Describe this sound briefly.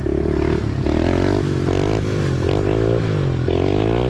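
Dirt-bike engine idling steadily.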